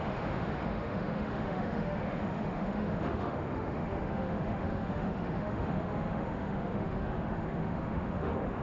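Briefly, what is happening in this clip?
Jetfoil passenger hydrofoil running past at speed on its foils: a steady loud rush from its gas turbines and water jets, with a faint high whine throughout.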